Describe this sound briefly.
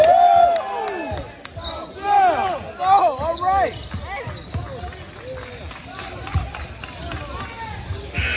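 Basketball game sounds on a hardwood gym court.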